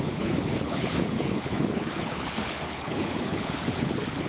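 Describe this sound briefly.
Wind buffeting the microphone over the rush of water from a boat moving through calm water: a steady, noisy wash with a faint low hum that comes and goes.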